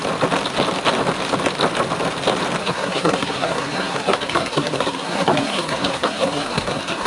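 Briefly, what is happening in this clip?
Rain falling on a car roof: a steady, dense patter of drops hitting the metal.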